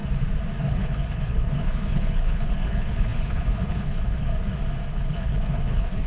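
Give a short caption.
Steady rush of airflow in the cockpit of an ASK 21 two-seat glider in unpowered flight, heavy in the low end, with a faint steady tone above it.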